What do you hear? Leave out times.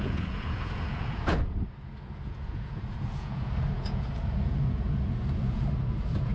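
The Ford F-350's 6.0 L turbo-diesel V8 idles steadily, heard from inside the cab as a low rumble.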